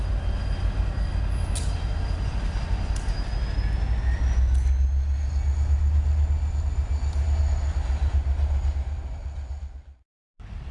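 CSX diesel freight locomotive rumbling as it moves along the track, with a faint high whine that rises in pitch partway through. The sound cuts out abruptly near the end.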